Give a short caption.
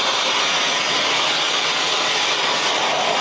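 Handheld gas blowtorch burning with a steady, loud hiss as its flame sears the outside of a rib roast.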